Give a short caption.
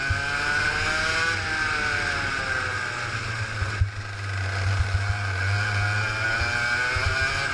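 Two-stroke kart engine heard from on board, its pitch climbing in long sweeps and dropping back several times as it accelerates and lifts around the lap.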